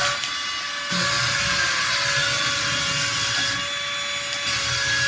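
Suction fan of a remote-control wall-climbing toy car whirring with a steady high whine and hiss, the hiss thinning out briefly twice as the car drives on the wall.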